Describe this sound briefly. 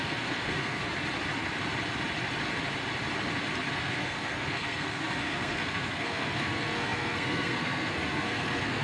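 Steady low background hum and hiss, engine-like.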